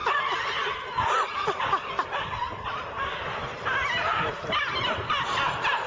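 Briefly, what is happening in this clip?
People laughing and snickering, a continuous stretch of overlapping laughter.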